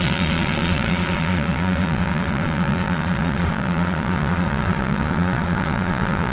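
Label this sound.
diesel locomotive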